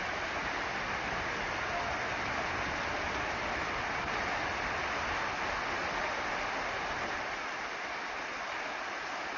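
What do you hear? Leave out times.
Audience applause breaking out, steady and dense.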